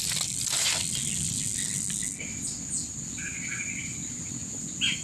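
Swamp ambience: a steady high insect buzz, with faint short bird chirps in the second half. One brief sharp noise, the loudest thing, comes less than a second in.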